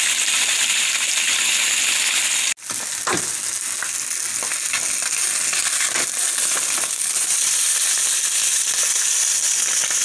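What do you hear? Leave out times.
White fish fillets searing in hot oil in a nonstick skillet.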